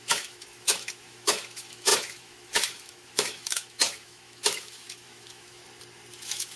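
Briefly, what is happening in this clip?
Husqvarna hatchet chopping into a dead, very hard peach-wood branch.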